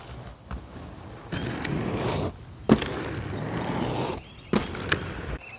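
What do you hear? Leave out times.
Inline skate wheels rolling over rough asphalt.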